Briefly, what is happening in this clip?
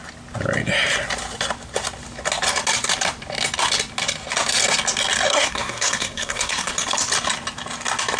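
A 1:64 NASCAR diecast car being unboxed by hand: a busy run of clicks and crackles from its windowed cardboard-and-plastic packaging.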